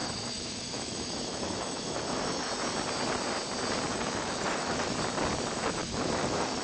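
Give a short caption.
FPV racing drone's electric motors and propellers whining in flight, their pitch rising and falling with the throttle, with air rushing over the drone's own microphone. A steady high-pitched whine sits above it.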